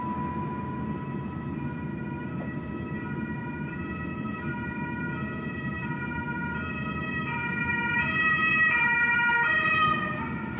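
Emergency-vehicle siren sounding in stepped tones as it approaches and passes, growing louder to a peak about three-quarters of the way through and then fading, over the steady low rumble of a tram cab.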